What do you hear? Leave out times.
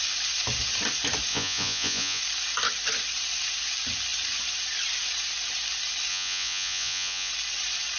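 Frying pan of egg-battered tofu slices and sliced onion.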